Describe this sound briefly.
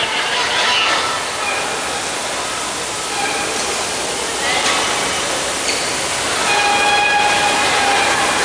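Busy indoor badminton hall ambience: a steady murmur of background voices from the crowd and neighbouring courts.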